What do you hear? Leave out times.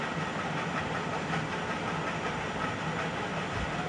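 Steady background hum and hiss of a running machine, unchanging throughout.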